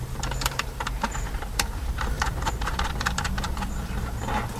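Light, irregular clicks and taps of steel bolts and nuts being handled and fitted through a seat swivel and seat rail by hand, over a faint steady low hum.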